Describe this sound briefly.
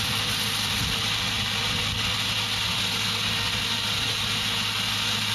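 Tractor engine running steadily while powering a tractor-mounted disc hedger pruning citrus trees.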